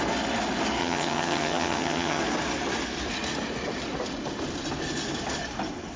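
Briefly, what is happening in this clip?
Tosaden street tram (car 202) passing close by on street track.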